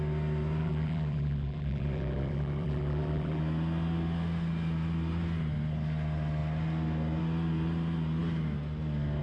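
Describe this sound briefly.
Yamaha Bravo snowmobile's two-stroke engine running.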